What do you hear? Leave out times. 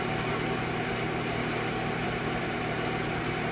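Electric fireplace running: a faint, steady mechanical hum with no crackle.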